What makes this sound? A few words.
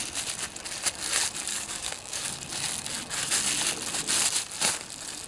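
bubble wrap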